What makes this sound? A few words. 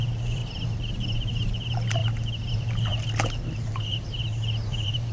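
insects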